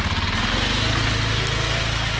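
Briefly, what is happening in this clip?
Small motorcycle engine running at low speed, heard from on board, over a steady hiss of wind and road noise.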